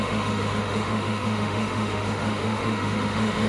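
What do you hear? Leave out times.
Yamaha Superjet stand-up jet ski's 61X two-stroke twin engine running on its trailer, out of the water, idling steadily.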